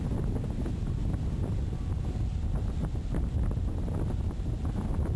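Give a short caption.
Wind buffeting the microphone, heard as a loud, steady low rumble.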